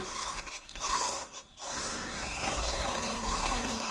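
Sur-Ron electric dirt bike's motor and drivetrain whirring under throttle while climbing, with tyre noise over dry leaves and roots on a dirt trail. The sound dips briefly twice in the first two seconds, then runs steadily.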